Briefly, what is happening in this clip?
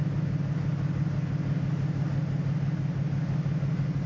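Ship's engine running with a steady low drone and a fast, even pulse.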